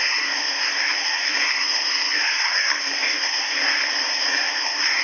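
Dense night chorus of frogs, many short overlapping calls sounding at once over a steady high-pitched drone.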